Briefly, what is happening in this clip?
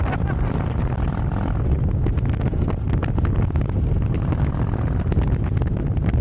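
Heavy wind buffeting on the microphone from riding a Harley-Davidson Road Glide at road speed, with its V-twin engine running underneath.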